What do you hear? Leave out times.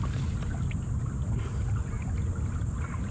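Steady low rumble of water and wind noise on a fishing kayak.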